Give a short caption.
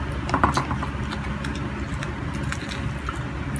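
Close-up chewing and mouth sounds of people eating, beginning with a bite into boiled okra.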